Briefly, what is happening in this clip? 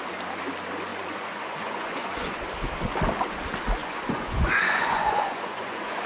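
River water flowing steadily past the bank, an even rushing noise.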